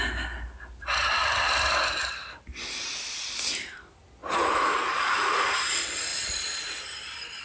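A woman breathing heavily through her mouth: a loud, gasping breath about half a second in, then a long hissing breath, blown through pursed lips, that fades out over the second half.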